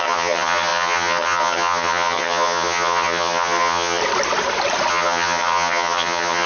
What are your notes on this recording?
On a short hike around the Mt Greylock Summit, I stopped at a little brook and made this recording, using my trusty Olympus LS-10S